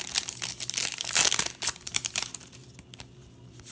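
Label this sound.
card pack wrapper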